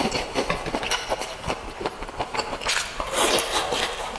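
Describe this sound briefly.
A person chewing crispy deep-fried battered food close to a clip-on microphone: a run of crunches and wet mouth clicks.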